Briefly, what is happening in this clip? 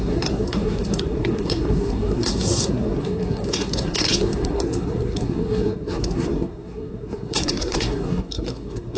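Bengal kitten biting and chewing a plastic drinking straw: irregular crunching clicks and crackles, a few sharper ones mid-way, over a steady low hum.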